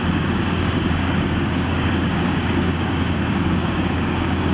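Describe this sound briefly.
Kubota DC-105X combine harvester's diesel engine running steadily: a constant low drone under a dense, even machine noise that does not change.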